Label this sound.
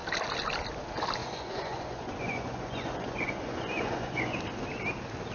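fish splash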